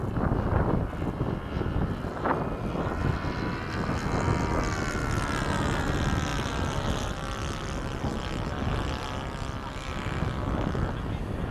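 A radio-controlled model jet's motor whine, its pitch falling slowly over several seconds, over heavy wind buffeting on the microphone.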